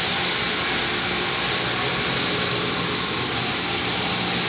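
A bank of vertical inline water pumps running: a loud, steady machine whir with a strong high hiss over a faint low hum, unchanging throughout.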